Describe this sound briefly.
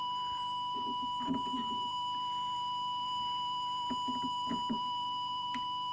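Steady, unbroken test tone from an audio oscillator, used as the modulation signal while the CB transmitter's deviation is set.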